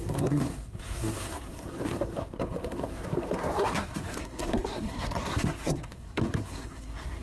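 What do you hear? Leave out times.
Hands handling a cardboard presentation box and the paper inside: irregular scraping and rustling.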